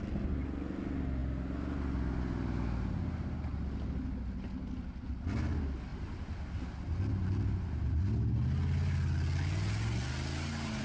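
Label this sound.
car engine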